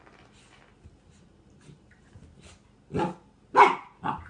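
A nine-week-old Doberman puppy barks three short times near the end, the middle bark the loudest.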